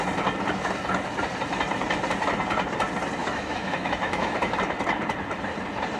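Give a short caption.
Steam locomotive hauling a train of coaches past and away, the running sound of engine and coaches fading slowly as the train recedes.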